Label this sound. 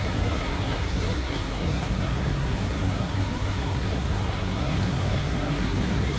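room rumble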